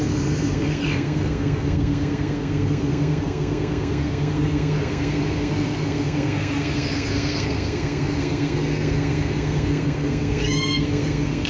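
Indian ringneck parakeet gives a brief high chirp about half a second in and a short, harsh screech near the end, over a steady low mechanical hum in the background.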